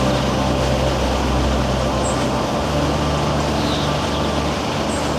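Steady outdoor background hiss with a low hum underneath that shifts about two and a half seconds in and stops about four and a half seconds in, and a few faint high bird chirps.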